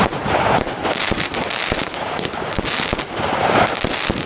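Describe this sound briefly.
A fireworks display.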